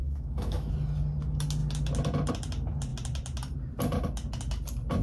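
Typing on a smartphone: a quick run of short taps and clicks, with a couple of louder clicks about four seconds in.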